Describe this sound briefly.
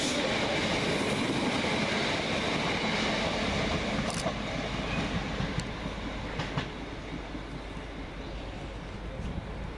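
Greater Anglia Class 321 electric multiple unit pulling away and accelerating past.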